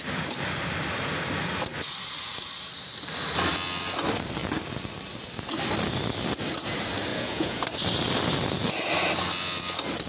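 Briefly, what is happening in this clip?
An automatic elastic cutting and attaching unit working on an overlock sewing machine. Its pneumatic air cylinders give repeated bursts of air hiss over the running overlock and cutting mechanism.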